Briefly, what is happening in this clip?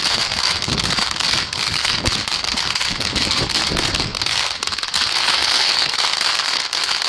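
Ground fountain firework burning: a loud, steady hiss thick with fast crackling that starts suddenly as it ignites.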